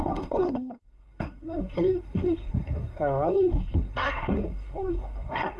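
Mostly soft, scattered voices, with a short complete silence about half a second in.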